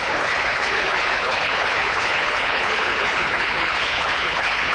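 Applause from a small crowd of spectators in an indoor sports hall, a steady patter of clapping that runs on through a pause in play after a volleyball rally.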